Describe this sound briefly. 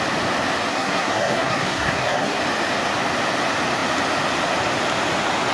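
A flood-swollen river of muddy water rushing steadily under and around a small concrete bridge after heavy rain.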